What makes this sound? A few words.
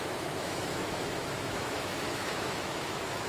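ocean waves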